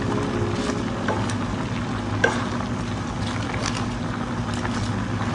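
Chopsuey vegetables being stirred in a hot pot with a spatula: a steady low hiss of cooking, with a few light scrapes and clicks of the utensil.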